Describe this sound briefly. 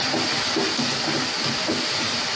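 Onions and freshly added chopped tomato sizzling in oil in a non-stick pan.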